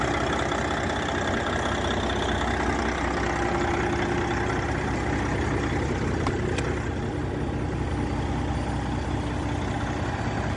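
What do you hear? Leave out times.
Freightliner ST120 truck's Detroit Diesel Series 60 six-cylinder diesel idling steadily, heard close with the hood open.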